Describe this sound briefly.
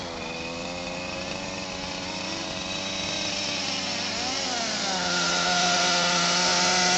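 Losi LST XXL nitro monster truck's two-stroke glow engine running.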